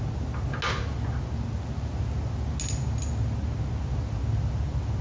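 Small metal letter cubes clicking as they are handled and set down on a wooden table, with the loudest click about half a second in and two short ringing metal clinks around the middle. A steady low room hum runs underneath.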